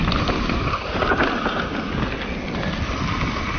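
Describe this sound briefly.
Mountain bike riding fast down a loose dirt trail: tyres rolling over dirt, with scattered clicks and rattles from the bike, and wind rumbling on the microphone.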